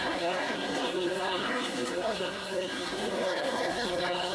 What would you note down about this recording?
Turbo Qur'an. During ramadan boys and young men take out on the streets and start to recite the Holy Book at an incredible speed. Here some examples